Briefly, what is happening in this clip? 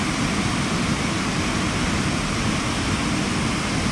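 A waterfall rushing steadily, a loud, even roar of falling water close by.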